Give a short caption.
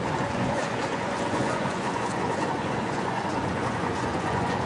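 Boat motor running steadily under an even rushing noise, with a faint steady whine.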